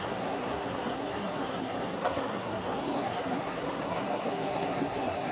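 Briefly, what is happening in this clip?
Steady rushing and gurgling of a shallow, fast river flowing over a rocky riffle, unchanging throughout.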